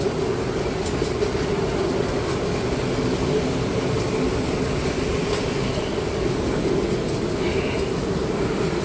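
Miniature ride-on park train running along its track: a steady running noise with a low hum and a few light clicks.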